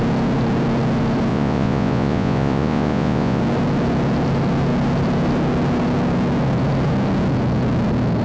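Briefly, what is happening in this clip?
Motorcycle engine running at a steady road speed under heavy wind and road noise, as picked up by a handlebar-mounted dash recorder's microphone.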